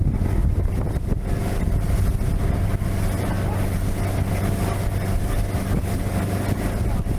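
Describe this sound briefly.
Motorboat engine running steadily at towing speed, with wind buffeting the microphone.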